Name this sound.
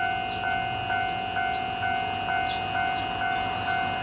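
level crossing bell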